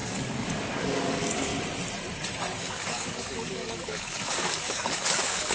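Fish thrashing and splashing in a seine net drawn tight in shallow pond water, with sharper splashes as fish are thrown back into the pond; the loudest splashes come near the end.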